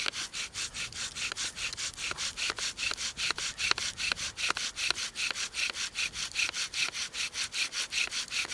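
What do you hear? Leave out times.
Bow drill at work: a wooden spindle grinding into a hearth board, driven by quick back-and-forth strokes of the bow, its top turning in a ball bearing set into a Swiss Army knife.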